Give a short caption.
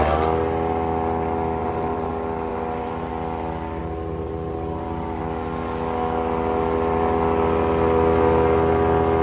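Ravenger wood chipper's small petrol engine running steadily.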